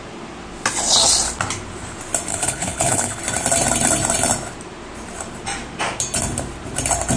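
A metal spoon scraping and pushing rice flour through a stainless steel mesh sieve, in three bouts with sharp metallic clicks of spoon on mesh and rim.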